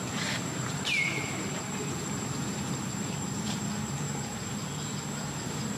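Insects trilling steadily on one high note. About half a second in comes a single short call that drops sharply in pitch and then holds briefly.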